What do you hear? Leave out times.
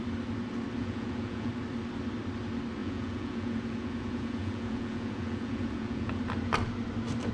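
Steady machine hum at an unchanging pitch.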